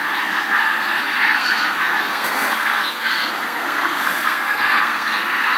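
A large flock of migrating geese calling in flight overhead, many honks overlapping into a continuous clamour.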